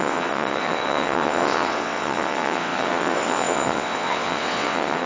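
Steady city street traffic noise, a dense even roar of passing cars and cabs with a few faint high squeals.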